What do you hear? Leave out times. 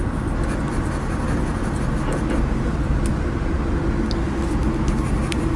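Coloured pencil shading lightly on kraft paper: faint, soft scratching of the pencil lead, over a low steady hum.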